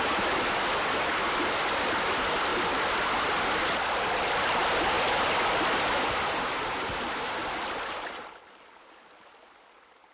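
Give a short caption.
Pool water features running: a steady, loud rush of falling water.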